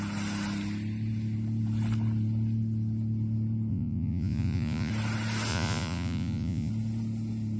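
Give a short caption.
Jet ski engine running at a steady cruising speed close by.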